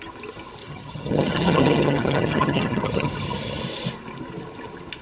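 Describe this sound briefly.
Scuba diver's regulator heard underwater.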